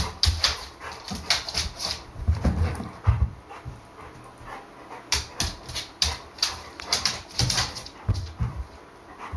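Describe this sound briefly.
A bullmastiff-rottweiler cross dog chasing a spot of reflected light, its paws and claws scrabbling on the rug and floor in three flurries of rapid scratching, with whining and a few barks.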